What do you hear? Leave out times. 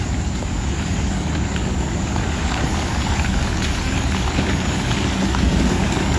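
Heavy multi-axle lorry's diesel engine running at crawling speed, a steady low rumble under an even hiss.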